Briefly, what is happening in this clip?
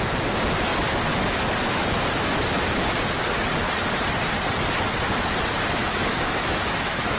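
Heavy hailstorm.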